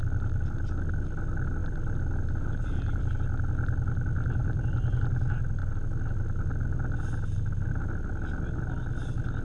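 Fishing boat's engine running steadily, a constant low drone with a fast even pulse, with a few faint light clicks over it.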